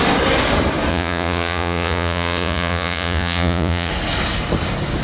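Boeing C-17 Globemaster III's four Pratt & Whitney F117 turbofans at take-off power as the jet climbs away: a loud, steady, deep jet rumble that begins to fade near the end.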